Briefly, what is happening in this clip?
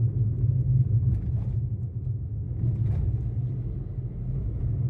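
Steady low rumble of a car driving on the road, heard from inside the cabin.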